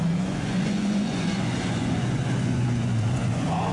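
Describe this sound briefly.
Chevrolet Silverado heavy-duty pickup's diesel engine running hard under load as it drags a weight-transfer pulling sled along a dirt track. The engine note wavers, sags a little.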